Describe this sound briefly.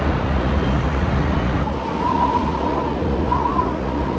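Loud rushing roar of a burning object plunging through the sky.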